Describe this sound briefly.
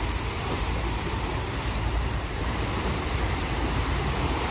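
Small waves washing in over rocks and sand, with wind rumbling on the microphone.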